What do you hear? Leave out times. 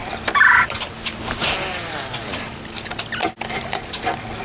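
Baitcasting rod and reel handled and cast: a series of sharp clicks and small rattles.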